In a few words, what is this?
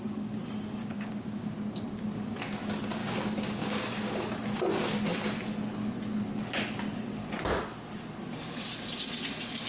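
kitchen faucet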